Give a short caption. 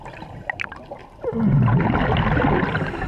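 Scuba regulator breathing recorded underwater.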